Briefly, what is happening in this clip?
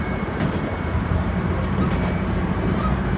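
Moka Railway diesel railcar running along the line.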